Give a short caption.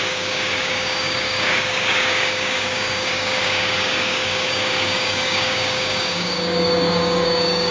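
Samsung Quiet Jet 1300 W bagged upright vacuum cleaner switching on and running loud, with a steady high whine over the motor hum, while it sucks up dirt through its hose.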